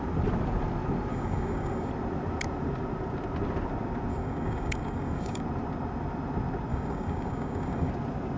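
Steady engine and road noise inside the cab of a 2002 Ford F250 with a 5.4-liter gas V8, driving at road speed. A few faint sharp clicks sound about two and a half and four and a half seconds in.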